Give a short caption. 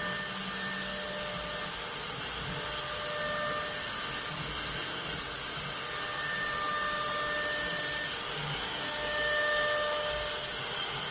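Multi-spindle CNC router cutting a wooden panel: a steady spindle and cutting noise.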